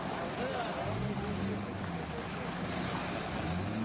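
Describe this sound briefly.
An off-road 4x4 competition truck's engine revving again and again, each burst rising and falling in pitch, as the truck works in a steep muddy gully. About eight surges come in all.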